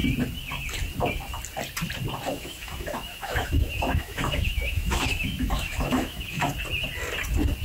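A faint, continuous high-pitched chorus, most likely frogs calling across the water, with irregular small knocks and splashes of water against a boat's hull and a low rumble underneath.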